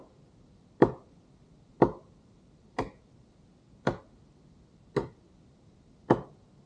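An axe chopping into wood: sharp, evenly spaced strikes about once a second, eight in all, slowing slightly towards the end.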